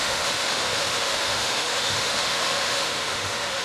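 Chicken pieces frying in ghee and onion-spice masala in a wok, giving a steady sizzle as the masala is fried (bhuna).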